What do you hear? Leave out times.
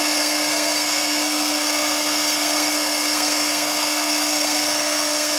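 Spindle of a Tiptop 1325 CNC router running at a constant speed while its carving bit cuts relief patterns into MDF board. It is a steady machine whine with a low hum under it and an even cutting hiss, unchanging throughout.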